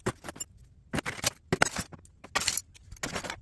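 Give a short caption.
Small pieces of mixed metal scrap clinking and rattling as they are handled and dropped into plastic tubs.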